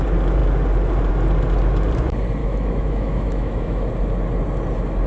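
Road and engine noise inside a moving car: a loud, steady low rumble with a hiss above it, the hiss dropping off about two seconds in.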